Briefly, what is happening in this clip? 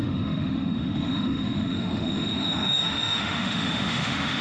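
Cessna Citation Excel/XLS business jet's twin Pratt & Whitney Canada PW545 turbofans at takeoff power during the takeoff roll and lift-off: a steady rumble under a high turbine whine.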